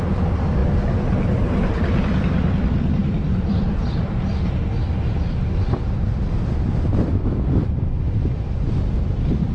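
Wind rumbling on a car-mounted camera's microphone over the steady road noise of a Toyota RAV4 driving.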